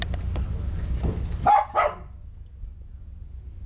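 A dog barks twice in quick succession, about a third of a second apart, after a few faint clicks.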